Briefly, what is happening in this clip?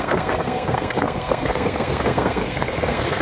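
Speedboat running at speed: a steady engine drone mixed with rushing water and wind buffeting the microphone.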